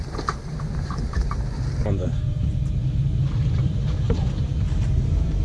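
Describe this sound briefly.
Engine of an older full-size 4x4 pickup running under load and revving as it crawls up a rocky trail through puddles.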